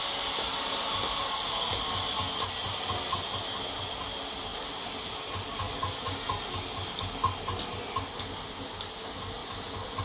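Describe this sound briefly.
Hand tool working a marble statue: a steady scraping hiss.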